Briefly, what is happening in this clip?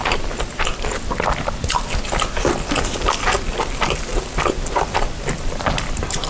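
Close-miked chewing and mouth sounds of a person eating tteok-galbi (grilled minced-beef patty) and cabbage kimchi. A steady run of wet smacks and small snaps.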